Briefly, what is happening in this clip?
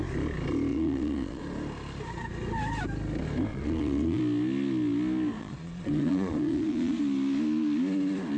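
Racing dirt bike engines revving hard on an off-road course, pitch climbing and dropping again and again as the riders shift and get on and off the throttle, louder as they pass close.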